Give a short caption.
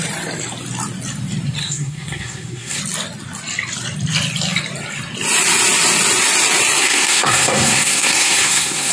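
Wooden spatula stirring and scraping spiced beef ribs frying in a pan, with a light sizzle and occasional knocks on the pan.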